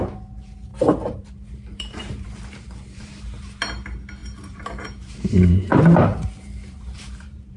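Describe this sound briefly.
Metal hand tools and brake parts clinking and knocking at a motorcycle's rear brake caliper while the pads are changed and the pistons pushed back.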